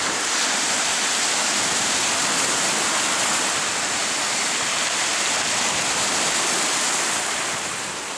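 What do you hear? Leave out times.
Black Sea surf washing over boulders and pebbles.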